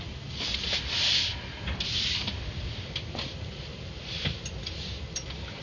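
Automatic car wash heard from inside a car: a steady low rumble with two short hisses, about a half and two seconds in, and scattered light clicks.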